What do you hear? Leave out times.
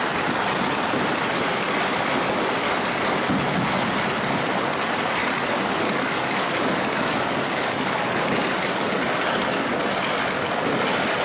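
Many firecrackers and fireworks going off at once in a dense, unbroken crackle and bang that merges into one steady din, at an even loud level throughout.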